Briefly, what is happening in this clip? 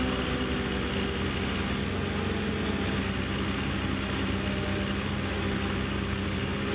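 Ford 5000 tractor engine working under steady load while driving a one-row Pöttinger Mex forage harvester, which chops corn and blows silage out of its spout.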